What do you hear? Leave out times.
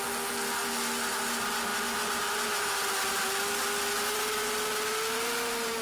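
ZMR250 quadcopter's four brushless motors and propellers whining, loud and close.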